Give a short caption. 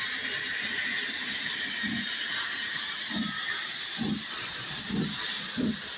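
Steam tank locomotive 16440 standing with steam blowing off in a steady hiss.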